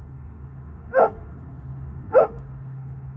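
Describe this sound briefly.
Dog barking.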